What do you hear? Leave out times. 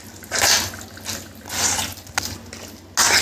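Metal spoon stirring a wet mushroom mixture in a stainless steel bowl: a series of irregular scrapes and clinks of spoon against bowl.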